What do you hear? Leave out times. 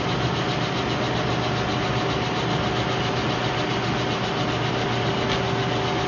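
Kearney & Trecker 2HL horizontal milling machine running steadily with its power feed engaged.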